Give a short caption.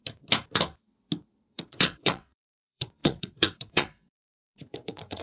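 Small metal magnetic balls clicking and clacking as rows and squares of them snap together and onto stacked layers. Sharp single clicks alternate with several stretches of rapid clattering.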